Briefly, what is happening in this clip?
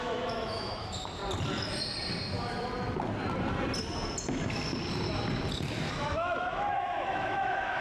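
Indoor futsal play in a reverberant sports hall: players shouting to each other, the ball being kicked and bouncing on the wooden floor, and shoes squeaking on the court.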